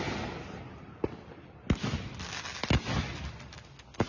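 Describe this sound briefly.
Consumer aerial fireworks (multi-shot cakes) firing in a finale: volleys of sharp launches and bursts with crackle.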